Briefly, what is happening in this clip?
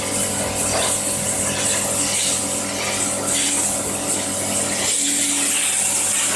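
Self-service car wash machine's pump motor running with a steady hum while the high-pressure spray gun hisses water against a van's bodywork, the hiss swelling and fading as the jet moves, with a few short spatters.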